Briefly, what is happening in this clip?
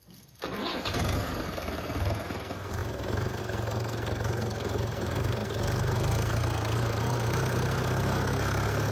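Tractor diesel engine started with the key.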